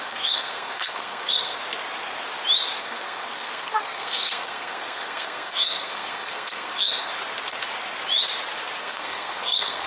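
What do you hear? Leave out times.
Hens pecking food off a wooden tray: sharp scattered taps.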